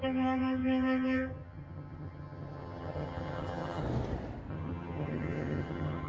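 A truck horn gives one steady blast of a bit over a second. Then a Renault tractor unit's diesel engine and tyres go by close, loudest about three and a half seconds in.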